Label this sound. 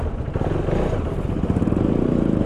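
motorcycle engine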